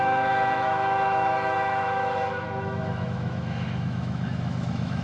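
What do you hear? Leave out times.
Freight train's covered hopper cars rolling past with wheels clacking.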